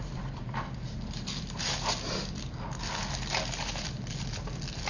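Clear plastic wrapping crinkling and crackling as it is handled, in an irregular run of small crackles.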